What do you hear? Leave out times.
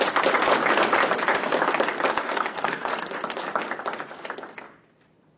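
Audience applauding at the close of a lecture. It starts at once.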